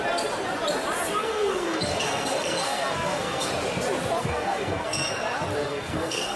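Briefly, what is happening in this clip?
Basketball dribbling and sneaker squeaks on a hardwood gym floor under steady crowd chatter in a large echoing hall.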